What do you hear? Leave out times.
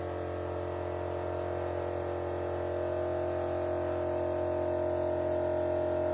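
Car petrol engine running steadily at a held idle while a cleaning fluid is drawn into it by an air-driven engine-flush canister, a carbon-cleaning treatment.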